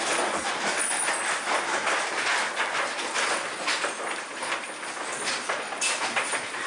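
Stainless steel anchor-type branched chain rattling and clinking in a dense, continuous clatter as weaned piglets nose and bite at it. It starts abruptly just after the opening.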